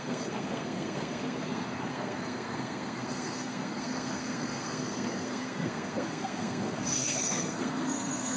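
Kazekko diesel railcar, a converted KiHa 48, running through an open window: a steady engine drone under the running noise of the car. A thin, high wheel squeal sets in near the end.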